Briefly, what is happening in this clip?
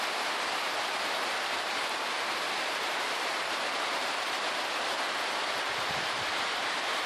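Steady rain falling on the plastic sheeting of a polytunnel roof, a dense hiss of countless small hits.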